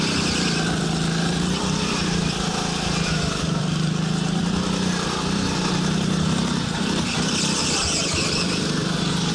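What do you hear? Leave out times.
Go-kart engine running hard on track, its revs rising and falling again and again as the kart accelerates and slows through the turns, over a steady low drone.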